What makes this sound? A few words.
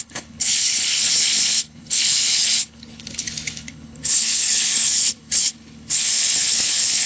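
aerosol spray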